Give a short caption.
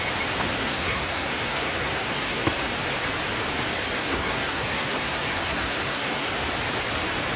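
Potem Falls, a 69-foot waterfall, making a steady rushing roar of falling water.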